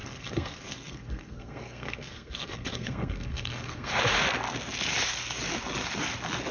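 Soap-loaded sponge squeezed in rubber-gloved hands: quiet crackling of a dry lather, with one louder squeeze about four seconds in.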